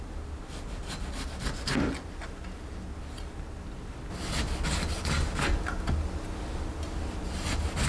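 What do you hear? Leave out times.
Chef's knife slicing whole lemons into rounds on a plastic cutting board: about a dozen irregular sharp knocks as the blade meets the board, with short sawing strokes between. A low steady hum runs underneath.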